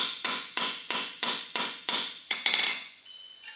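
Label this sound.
hammer on anvil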